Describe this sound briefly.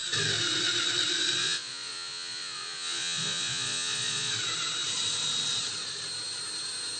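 Power drill spinning a 12 mm spade bit as it bores into a softwood board.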